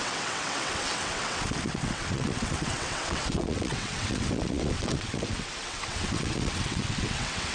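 Steady rush of creek water. From about two seconds in it is covered by irregular low rumbling and rustling on the microphone, which comes and goes with a brief lull near the end.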